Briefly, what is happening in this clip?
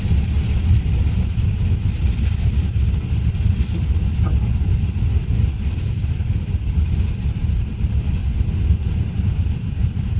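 Steady low rumble of jet airliner cabin noise during climb-out after takeoff, heard from inside the cabin of an Airbus A380: engine noise at climb thrust mixed with the rush of airflow.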